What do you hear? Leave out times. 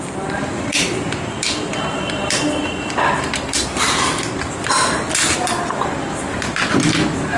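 Plastic parts of an opened toy air gun's mechanism clicking and clacking as they are worked by hand: a dozen or so sharp clicks at irregular intervals.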